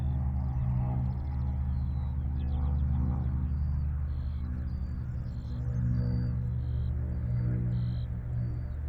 Tempelhofer Feld, Berlin - sky larcs, field ambience, WW2 aircraft
warm and sunny day in late spring, high grass, the meadows are protected from access by barrier tape because of bird protection, mainly sky larcs. 3 former WW2 aircrafts (not sure though..) passing-by, direction south east, maybe a transport from Tegel to Schönefeld airport.
(SD702, MKH8020 AB)